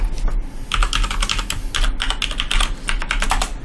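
Computer keyboard being typed on: a quick run of key clicks, starting about a second in and going on for nearly three seconds, as a password is entered at an SSH login prompt.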